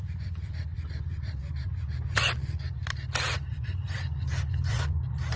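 Heavy, irregular panting breaths close to the microphone, starting about halfway in, over a steady low hum.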